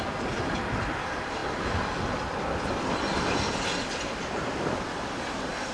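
ChME3 diesel-electric locomotive hauling a passenger train: a steady diesel engine rumble mixed with wheel and rail noise.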